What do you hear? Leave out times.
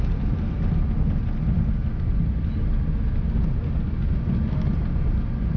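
Cabin noise of a Boeing 777-300 airliner taxiing slowly: a steady low rumble of the engines at taxi power and the rolling gear, with a faint steady whine above it.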